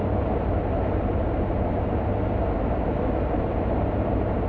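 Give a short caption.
Cessna 152's four-cylinder Lycoming O-235 engine and propeller, a loud, steady drone heard inside the small cockpit in flight.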